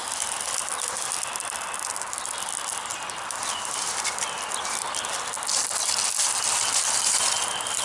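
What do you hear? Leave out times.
Birch-bark tinder and dry twigs catching alight and crackling.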